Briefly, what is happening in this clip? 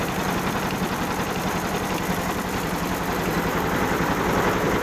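Anti-hail net knitting machine running at speed: a steady hum under a fast, even mechanical clatter that does not let up.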